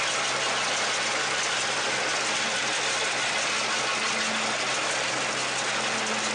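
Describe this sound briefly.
Kubota half-track tractor's diesel engine running steadily under load, towing a round baler that is picking up rice straw. The baler's pickup and rollers are running.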